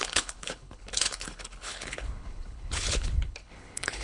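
Plastic wrapper of a Pro Set 1990/91 soccer card pack crinkling and tearing as it is peeled open. The crackling is busiest in the first second and a half, then thins to fainter rustling as the cards are drawn out.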